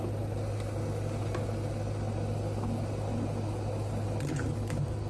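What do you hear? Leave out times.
Potatoes and vegetables tipped from a glass dish and pushed with a spatula into a pot of boiling curry broth.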